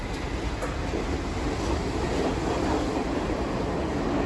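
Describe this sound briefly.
New York City Subway train of R68A cars moving along the platform.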